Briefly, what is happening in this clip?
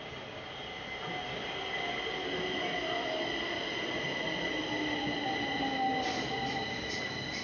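Stockholm metro train pulling into the station and slowing. A steady high squeal runs throughout, with lower tones slowly falling in pitch as the train slows.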